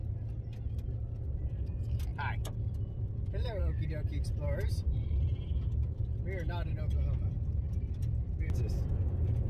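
Steady low road and engine rumble inside a moving car's cabin. A young child's high voice calls out or babbles briefly several times over it.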